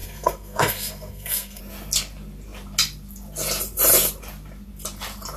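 A person eating khanom jeen rice noodles: two sharp mouth clicks about half a second in, then noisy slurping as the noodles are sucked in, around three and a half seconds in and again near the end. A low steady hum runs underneath.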